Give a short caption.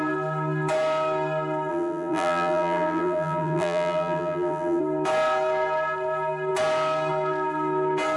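Storkyrkan's swinging bronze church bells ringing loudly, heard from inside the bell tower.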